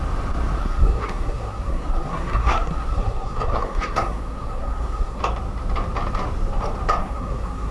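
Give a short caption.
Volvo EC210DL crawler excavator's diesel engine running under load while digging and loading dirt into a dump truck.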